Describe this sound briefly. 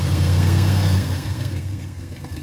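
Freshly rebuilt Ford 360 FE V8 catching and running at a fast idle, set too high. Its revs swell briefly.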